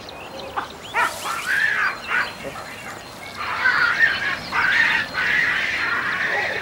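A run of high-pitched animal calls, starting about half a second in and going on with short breaks until near the end.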